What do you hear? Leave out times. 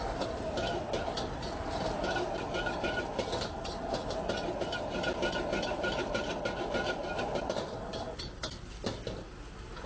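Metal wok ladle scraping and clanking rapidly against a wok as fried rice is stir-fried and tossed over a gas wok burner, with food sizzling.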